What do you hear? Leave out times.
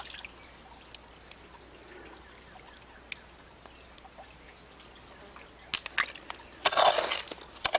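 Small hand hoe chopping and scraping into damp soil and stones.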